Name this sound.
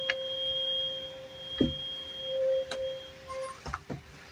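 tuning fork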